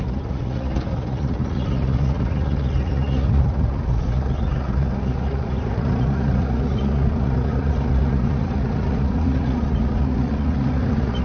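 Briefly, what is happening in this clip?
Antonio Carraro compact tractor's diesel engine running under way, heard from the driver's seat inside the cab.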